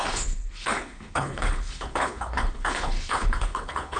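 Table tennis balls clicking in a quick, irregular run during a multiball drill, about two or three a second. The clicks are the celluloid-type balls bouncing on the table and being struck by rubber-faced rackets.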